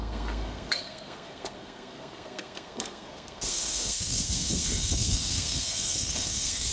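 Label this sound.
spray jet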